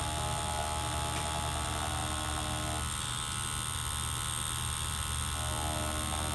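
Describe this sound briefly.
Tattoo machine running with a steady hum as the needle lines a design.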